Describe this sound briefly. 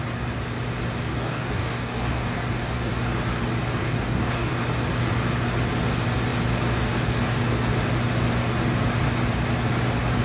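Room air conditioner running: a steady low hum over an even rushing noise.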